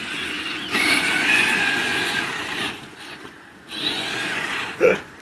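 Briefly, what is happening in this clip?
Electric motors and gearing of radio-controlled rock crawlers whining as they crawl, the pitch drifting with the throttle.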